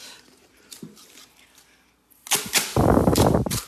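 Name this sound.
party blower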